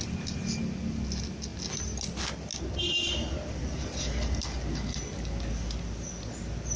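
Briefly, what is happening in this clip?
Domestic cat crunching dry kibble from a plastic tub: an irregular run of sharp crunches and clicks.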